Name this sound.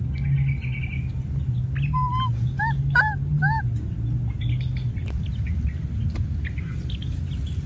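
monkey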